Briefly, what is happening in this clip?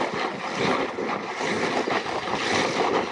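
Brushless electric RC monster truck (6S Arrma Kraton) speeding in.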